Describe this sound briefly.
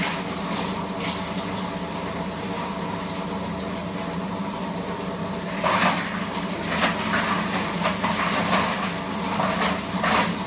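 Enma GS-series sound-proof plastic granulator running: a steady hum with several constant tones.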